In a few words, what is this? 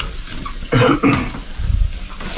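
grilling meat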